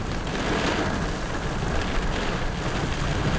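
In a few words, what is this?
rain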